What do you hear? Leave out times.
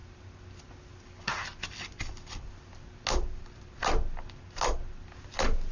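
Thick clear slime mixed with eyeshadow being stretched, dropped and pressed by hand, giving sharp crackling pops and clicks as it is worked.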